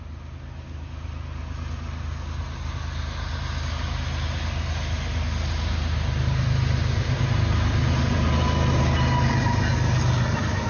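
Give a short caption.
Diesel freight locomotives, a CN ES44DC and an SD70M-2, approaching and passing close by.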